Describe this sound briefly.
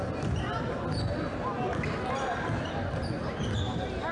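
Live basketball game in an echoing gym: the ball bouncing on the hardwood floor, sneakers squeaking in short chirps, and the indistinct chatter and calls of players and spectators throughout.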